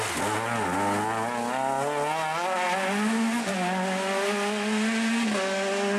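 Renault Clio rally car's four-cylinder engine revving hard as the car accelerates out of a tight turn and pulls away. The pitch climbs and drops back at each quick upshift, several times over.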